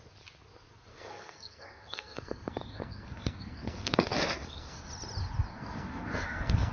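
Birds chirping in short high calls, with scattered clicks, a brief noisy rustle about four seconds in and a couple of low thuds near the end.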